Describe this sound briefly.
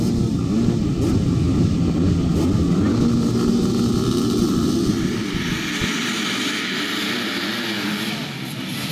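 A pack of motocross bikes revving together at the starting gate, the engines held high with wavering pitch.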